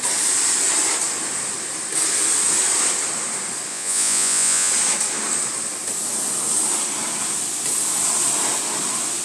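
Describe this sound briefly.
Carpet-extraction wand hissing steadily as it sucks water out of the carpet.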